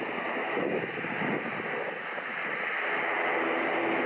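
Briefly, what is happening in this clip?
Two rear-mounted turbofan engines of a Mitsubishi CRJ-702ER regional jet during its landing roll, heard from afar as a rushing noise that grows steadily louder.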